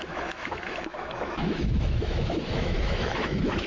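Water sloshing in the shallows beside a boat hull, with wind rumbling on the microphone from about halfway through, and a brief splash near the end as a bare foot goes into the water.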